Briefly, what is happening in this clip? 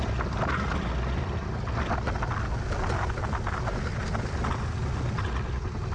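BMW R1200GS Adventure boxer-twin engine running while riding, with heavy wind and road noise.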